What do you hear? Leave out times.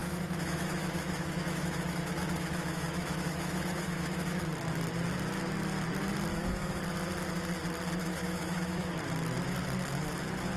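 Blade 350 QX quadcopter's electric motors and propellers buzzing steadily, heard up close from the camera mounted on the airframe.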